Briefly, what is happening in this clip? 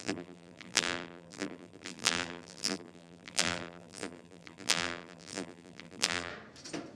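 Punches landing on a makiwara, a padded striking post, in a steady rhythm.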